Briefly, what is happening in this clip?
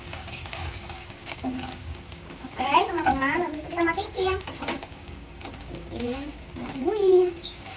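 Wooden spatula stirring and scraping scrambled eggs in a nonstick frying pan, with scattered knocks of the spatula against the pan.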